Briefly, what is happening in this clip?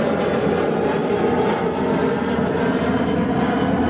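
Boeing 737 airliner's jet engines climbing out low overhead.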